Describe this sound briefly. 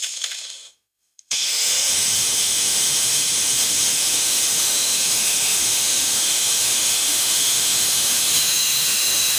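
Angle grinder with a cut-off wheel cutting through a steel bolt held in a vise, a steady grinding hiss.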